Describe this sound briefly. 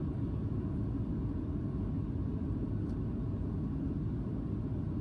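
Steady cabin rumble inside a Boeing 737-800 descending on approach: engine and airflow noise from the CFM56-7B engines at low power, with flaps extended, carrying a faint steady whine over the deep roar.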